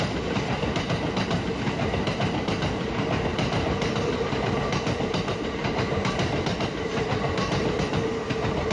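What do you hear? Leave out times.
Kintetsu electric trains running past close by.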